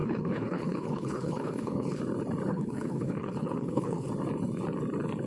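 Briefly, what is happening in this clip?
Steady noise of a vehicle travelling through a road tunnel: engine, tyre and wind noise on the microphone, even and unbroken throughout.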